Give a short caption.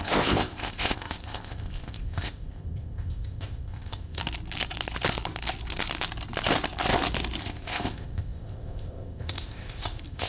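Cellophane-wrapped Panini Prizm football card packs being torn open and crinkled by hand. The crackling rips and crinkles come in repeated bursts with short pauses between them, as one pack after another is opened.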